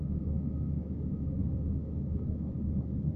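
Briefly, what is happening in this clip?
Airbus A319 cabin noise during the climb after takeoff: a steady low rumble of the jet engines and the airflow past the fuselage, with a faint steady whine above it.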